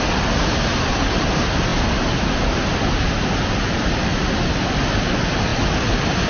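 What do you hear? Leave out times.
Shifen Waterfall, a wide ledge waterfall on the Keelung River, pouring steadily into its deep pool: a loud, even rush of falling water that does not change.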